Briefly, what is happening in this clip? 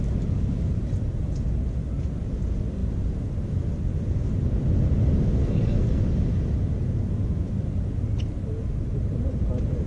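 Wind buffeting the camera microphone: a loud, steady low rumble with faint voices under it.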